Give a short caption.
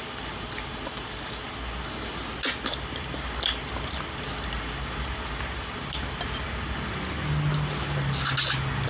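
Close-up eating of ramen noodles: quiet chewing and mouth sounds.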